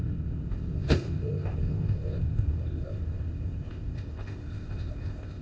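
Steady low hum of a motor vehicle engine running nearby, with one short sharp click about a second in.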